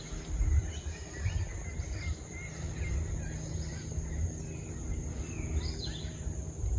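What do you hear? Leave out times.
Rainforest ambience: scattered short bird chirps and calls over a steady high insect buzz.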